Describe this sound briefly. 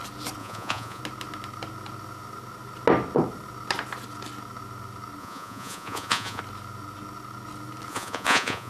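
Plastic microwavable rice pouch crinkling in the hands as it is squeezed and tipped to empty the rice into a ceramic bowl. Scattered crackles.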